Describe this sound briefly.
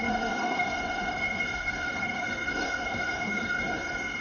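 LG microwave oven running with its cover off, its fan motor giving a steady whining hum made of several held tones. The noisy fan motor is faulty and due for replacement.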